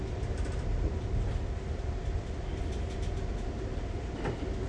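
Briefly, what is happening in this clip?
Amtrak passenger train rolling at speed, heard from inside the passenger car.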